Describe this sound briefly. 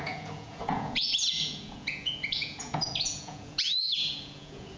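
Young Algerian goldfinch singing.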